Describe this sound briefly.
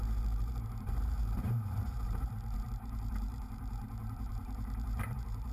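Polaris RZR XP 900 side-by-side driving in sand: its engine runs hard under heavy rumbling wind and ride noise on an onboard camera.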